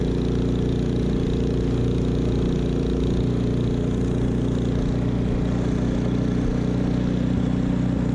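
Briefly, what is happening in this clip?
Craftsman two-stage snowblower's single-cylinder engine running steadily while the machine clears deep snow, the auger and impeller throwing snow out of the chute.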